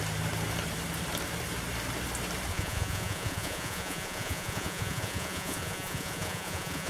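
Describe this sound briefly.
Steady rain falling, a continuous hiss with scattered individual drops ticking.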